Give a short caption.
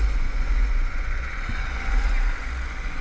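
Go-kart engine running at racing speed, its pitch rising and falling through the corners, heard from a camera mounted on the kart with heavy wind rumble on the microphone.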